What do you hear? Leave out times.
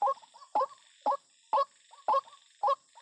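White-breasted waterhen calls.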